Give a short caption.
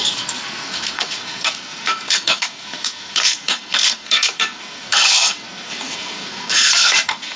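Steel bricklaying trowel working mortar on concrete blocks: repeated short scrapes and metallic clinks as mortar is spread, cut off and blocks are tapped down, at an irregular pace.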